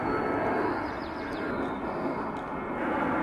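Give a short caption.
Jet engines of a Boeing 737 airliner climbing out overhead after takeoff.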